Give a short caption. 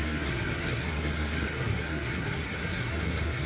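Diesel engines of a passenger train standing at the platform, idling: a steady low drone that does not change.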